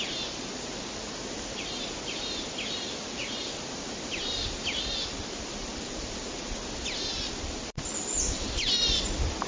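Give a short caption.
Small birds chirping and calling over steady outdoor background noise.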